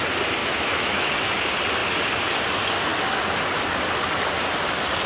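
A river's water rushing steadily.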